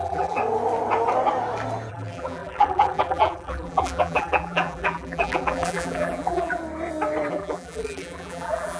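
Domestic chickens clucking and calling, with long drawn-out calls near the start and again later on. A run of quick sharp taps, the loudest sounds, comes in the middle.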